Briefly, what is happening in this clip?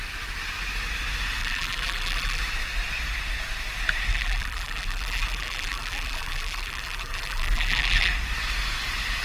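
Motorcycle riding along with its engine running, heavily mixed with wind buffeting on the microphone.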